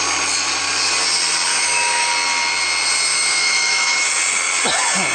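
Milwaukee M18 FUEL cordless power sander running steadily with a high whine, rubbing against a PVC cabinet panel to scuff its surface so the glue will bite.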